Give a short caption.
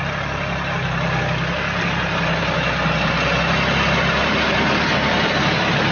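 L36 tractor's diesel engine running steadily under load, pulling a three-disc plough through sugarcane stubble.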